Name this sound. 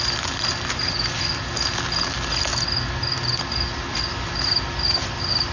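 insect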